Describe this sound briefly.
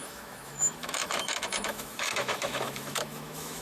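Fingers pressing buttons and tapping the plastic dashboard trim and radio of a VW Passat B6. The sound is a string of short sharp clicks in two clusters.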